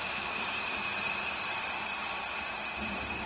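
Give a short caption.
DR V100 (class 202) diesel-hydraulic locomotive moving away along a curve, its engine and running noise fading steadily.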